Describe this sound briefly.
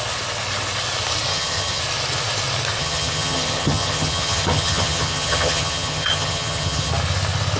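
Fish curry sizzling and bubbling in a metal kadai over a wood fire.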